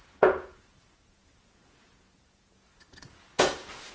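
Two 23 g Harrows Damon Heta steel-tip darts striking a bristle dartboard, each landing with a sharp thud, about three seconds apart.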